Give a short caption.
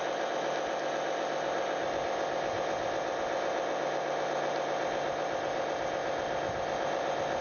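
Small motor-driven water pumps of RC model fire trucks run steadily while their monitors spray water and foam, giving a continuous mechanical whine.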